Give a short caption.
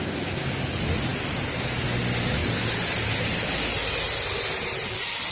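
Traffic on a wet city road: a steady hiss of tyres on wet tarmac over a low engine hum, growing louder as a double-decker bus comes up alongside.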